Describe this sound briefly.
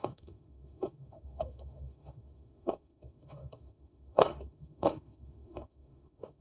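Close-up eating sounds: a thin, white, crisp snack being bitten and chewed, crunching sharply.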